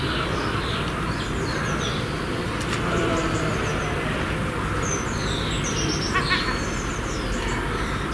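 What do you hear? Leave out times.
Small birds chirping and twittering, many short calls scattered over a steady outdoor background hiss.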